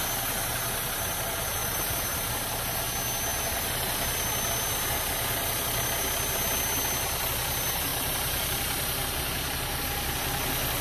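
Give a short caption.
Cummins ISX 600 inline-six diesel in a Western Star 4900SA idling steadily, heard close up at the open engine bay.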